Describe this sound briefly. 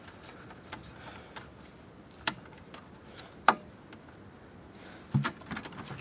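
Tie-down strap being tightened around plastic sap buckets in a wooden pallet carryall.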